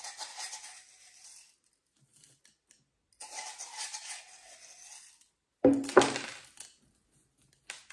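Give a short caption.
Small washed pebbles clattering in a ceramic mug and being dropped onto a potted succulent arrangement's soil as top dressing. The rattling comes in several short bursts.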